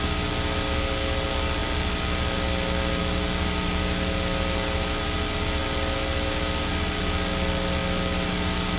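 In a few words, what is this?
electrical hum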